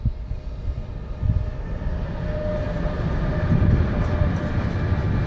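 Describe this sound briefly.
Electric freight locomotive hauling a loaded car-carrier train past at very slow speed.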